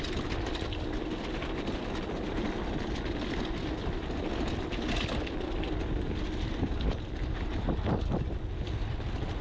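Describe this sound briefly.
Oggi Velloce gravel bike riding over a cobblestone street, with a steady rough rumble of the tyres and many small rattles and clicks from the bike.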